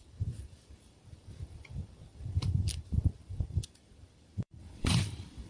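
A single loud gunshot about three quarters of the way through, ringing out briefly afterwards, over low gusts of wind on the microphone.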